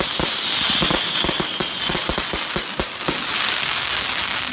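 Aerial fireworks display: a rapid, irregular string of sharp bangs from shells bursting overhead, giving way about three seconds in to a dense crackling hiss from burning stars, with one loud bang right at the end.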